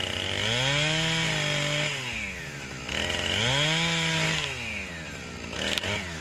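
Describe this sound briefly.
Two-stroke gasoline chainsaw cutting through a log.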